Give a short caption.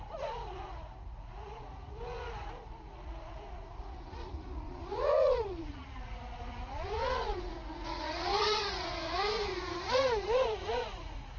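ImpulseRC Alien 6-inch racing quadcopter in flight, its four KDE 2315 brushless motors and 6-inch propellers buzzing. The pitch repeatedly glides up and sinks back as the throttle is punched and cut.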